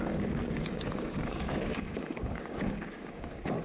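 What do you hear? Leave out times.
Mountain-bike ride noise on a rough track: wind buffeting the microphone over the rumble and rattle of the bike.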